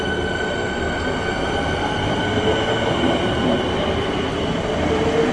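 Suburban electric multiple unit moving along the platform, with a steady high-pitched whine over the continuous rumble of its wheels on the track.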